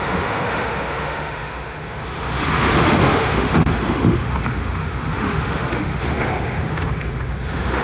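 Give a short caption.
Small waves washing onto a sandy beach, with wind on the microphone.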